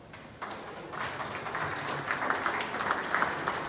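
Audience clapping in a large hall, building up about half a second in and carrying on as steady applause.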